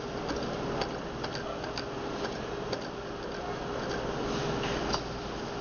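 Claw machine in play: a steady hum from the machine with irregular light mechanical clicks, about one or two a second, over the background noise of a busy store.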